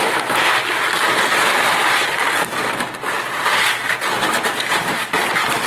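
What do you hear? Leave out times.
A gloved hand mixing rock salt into wet Portland cement and aggregate in a plastic bucket: a steady run of many small gritty crackles and scrapes.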